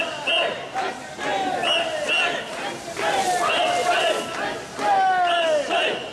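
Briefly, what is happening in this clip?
A crowd of mikoshi carriers, many of them children, chanting "wasshoi" in unison as they shoulder the portable shrine.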